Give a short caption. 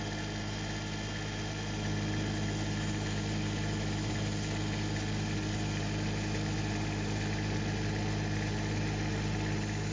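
Kubota U20 mini excavator's diesel engine running steadily.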